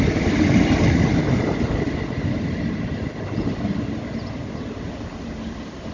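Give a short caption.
Irish Rail commuter train sounding one short horn toot.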